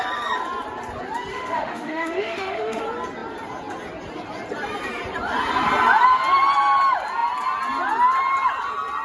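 Crowd of spectators cheering and shouting, many voices calling out at once, growing louder about halfway through.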